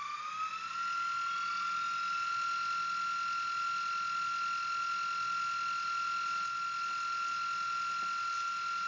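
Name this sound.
motor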